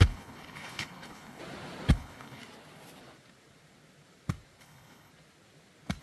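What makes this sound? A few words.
tool strikes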